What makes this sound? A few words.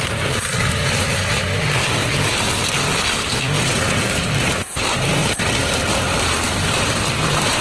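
brush cutter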